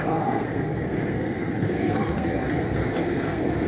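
A steady, even engine drone that runs without a break, with a single short spoken word at the very start.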